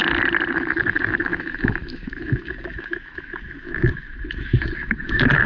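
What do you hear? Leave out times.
Underwater sound picked up by a submerged action camera: a steady high hum with scattered clicks and crackles.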